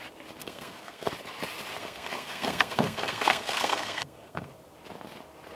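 Crunching and clattering close by as a loaded hand truck is wheeled over packed snow with footsteps alongside. It is loudest a little after three seconds in and cuts off abruptly after about four seconds.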